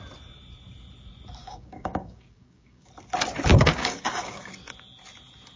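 Electric cat toy on a stake giving a faint steady high whine, broken about three seconds in by a short burst of clattering knocks and rattles.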